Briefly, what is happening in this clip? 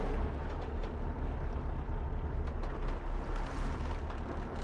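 Steady low rumble of a sportfishing boat's engine, mixed with wind buffeting the microphone.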